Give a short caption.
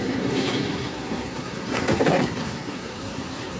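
A motor running steadily in the background, with several short, sharp knocks.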